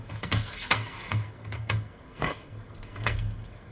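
Hard plastic PSA graded-card slabs clicking and clacking against one another as they are handled and lifted from a stack: a series of light, irregular clicks, about two a second.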